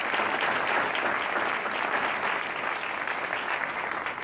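Audience applauding, the clapping easing off near the end.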